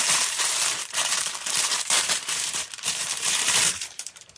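Plastic packaging crinkling and rustling in irregular handfuls as a silicone resin mold is unwrapped; the crinkling dies down about four seconds in.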